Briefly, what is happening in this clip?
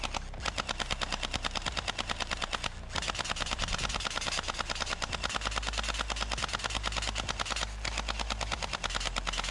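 Toy submachine-gun blaster firing on full auto.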